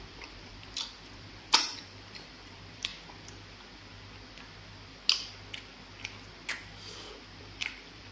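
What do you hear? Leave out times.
Close-miked mukbang eating sounds.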